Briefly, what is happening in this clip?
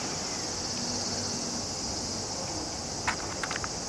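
Steady high-pitched drone of insects.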